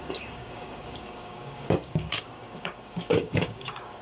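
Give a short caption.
Mealtime handling noises while eating by hand at a table.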